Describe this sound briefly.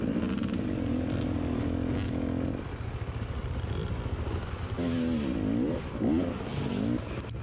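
Enduro dirt bike engine revving up and down over and over, with clattering and scraping knocks in between.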